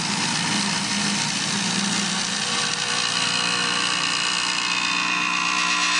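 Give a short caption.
Automatic wood copy lathe cutting a spinning wooden handle blank: a loud, dense cutting noise with steady tones.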